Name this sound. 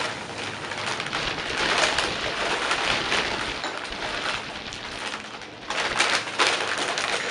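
paper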